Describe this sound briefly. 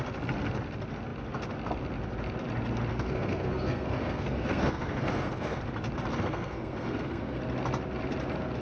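A vehicle driving slowly over a rough, stony dirt road, heard from inside: the engine runs steadily under a constant rumble and rattle of tyres on gravel, with many small knocks from bumps.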